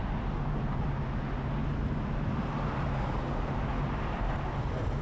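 A vehicle running steadily: a low, even engine hum under a constant rush of travel noise.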